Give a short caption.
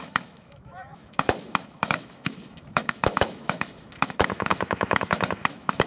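Live small-arms gunfire: scattered single rifle shots with repeated bursts of rapid automatic fire.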